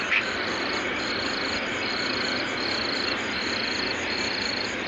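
Night chorus of calling creatures: a high trill pulsing about once a second over a steady hiss. A brief sharp sound about a third of a second in stands out above it.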